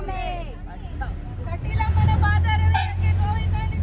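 Bus engine rumbling inside the passenger cabin, growing louder about halfway through, under a group of women's voices cheering and chattering.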